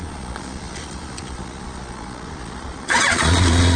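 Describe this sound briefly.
Kawasaki ZRX1200 DAEG's inline-four engine with an aftermarket PMC megaphone muffler being started.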